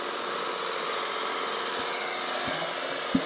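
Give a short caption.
Radio-controlled model trucks and construction machines running.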